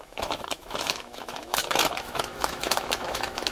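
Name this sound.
packaging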